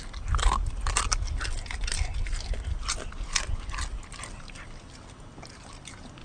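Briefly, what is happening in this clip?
A German shepherd mix dog chewing and crunching a piece of dried meat in a stainless steel bowl.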